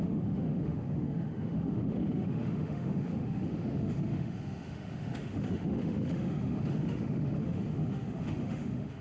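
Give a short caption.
Electric locomotive E422-0003 and its passenger coaches rolling past at close range: a steady low rumble with a few wheel clicks.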